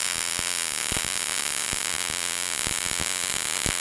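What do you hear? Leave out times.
MIG welding arc in three transfer modes in turn.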